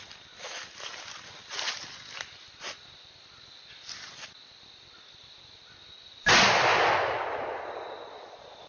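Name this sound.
rifle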